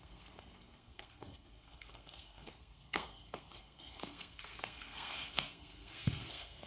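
Foam play mat being handled and lifted: scattered soft taps, knocks and rustles, with a louder low thump about six seconds in.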